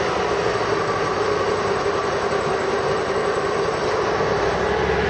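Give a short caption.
Exmark Turf Tracer walk-behind mower's 20 hp Kohler Command engine running steadily.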